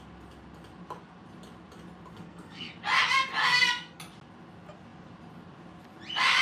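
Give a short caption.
Parrot calling in three bouts of a few loud, high-pitched syllables each.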